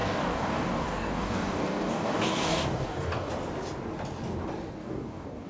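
A ThyssenKrupp elevator's automatic sliding car doors closing, with a short hiss about halfway through and a click near the end as they shut. The background noise of the metro station drops away as the doors close.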